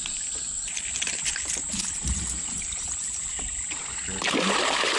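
Small handling clicks and taps, then, about four seconds in, a released bass hits the river with a splash that lasts about a second.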